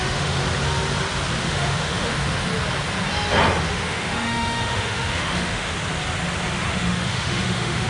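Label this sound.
crowd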